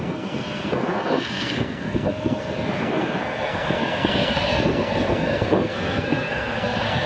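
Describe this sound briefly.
Claas Jaguar 970 self-propelled forage harvester working under load, engine and chopper running steadily as it cuts and chops whole-crop triticale and blows it into a trailer.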